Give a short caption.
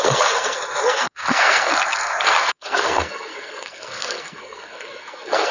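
Shallow river water: uneven splashing and sloshing from wading and from a basket of roots being swished about under the surface.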